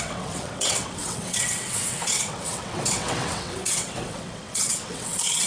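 Ratchet wrench clicking in strokes as fasteners on a Harley-Davidson Twin Cam engine's rocker box are turned: eight sharp metallic clicks, about one every three-quarters of a second.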